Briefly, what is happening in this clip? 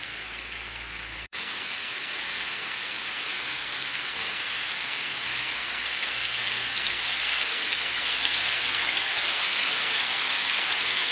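N scale model Shinkansen trains (100 series and 300 series) running on the track.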